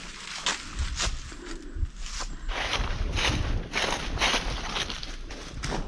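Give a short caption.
Hikers' footsteps on a forest trail.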